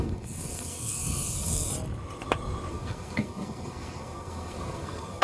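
Aerosol cooking spray can hissing for about a second and a half, then a few sharp clicks and taps.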